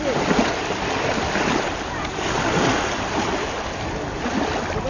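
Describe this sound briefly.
Black Sea surf washing onto a sandy beach, rising and falling, with indistinct voices of people on the beach in the background.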